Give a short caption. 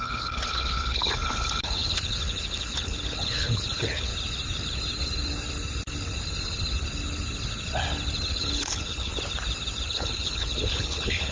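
Night insects such as crickets trilling steadily in several high, even tones.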